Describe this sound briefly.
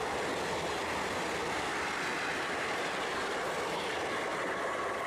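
Indian Railways WDP4 diesel locomotive, an EMD design with a 16-cylinder two-stroke engine, passing at speed.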